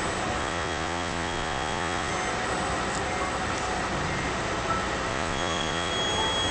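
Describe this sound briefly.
Steady background hum of room and air noise.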